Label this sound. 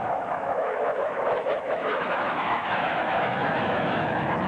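jet aircraft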